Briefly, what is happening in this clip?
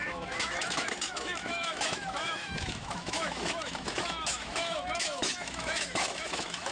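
Steel swords striking plate armour and shields again and again in a full-contact armoured sword-and-shield fight: many sharp, irregular strikes, some ringing briefly, over the voices of a crowd.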